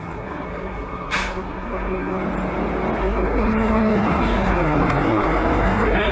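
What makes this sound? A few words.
screwdriver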